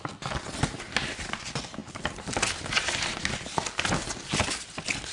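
Paper and plastic packaging being handled, with dense, irregular crinkling, rustling and small clicks.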